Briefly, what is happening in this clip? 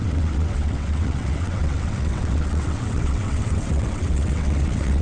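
Hot rod engines rumbling at low speed as the cars roll slowly past close by: a deep, steady low rumble.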